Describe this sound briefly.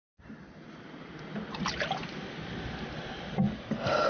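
A swimmer's arms splashing through very cold seawater (about 3 °C), with sharp gasping breaths. It starts faint and the splashing grows louder and more frequent.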